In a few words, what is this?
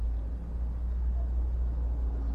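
vehicle engine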